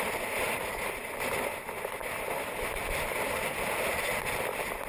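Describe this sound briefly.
Wind rushing and buffeting over a bicycle's handlebar-mounted camera microphone as the road bike descends a tarmac lane. The noise is steady.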